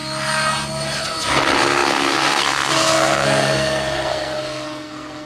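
Helicopter passing by: a steady multi-tone whine with a rushing noise that swells sharply about one and a half seconds in, then fades away as the pitch sinks slightly.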